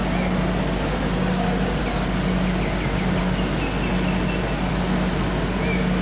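Birds calling: short, high, thin whistles and chirps, some gliding down in pitch, with a few quick ticking trills. Beneath them run a steady hiss and a low hum that comes and goes.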